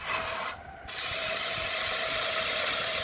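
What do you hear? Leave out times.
Turning tool cutting into a spinning wood blank on a lathe: a continuous rough cutting noise over a steady hum. It breaks off briefly more than a dozen times, at irregular intervals.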